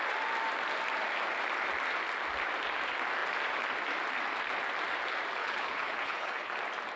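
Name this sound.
applause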